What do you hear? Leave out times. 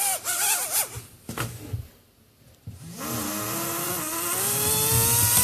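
Micro whoop quadcopter's NewBeeDrone Plaid motors spinning up on the desk.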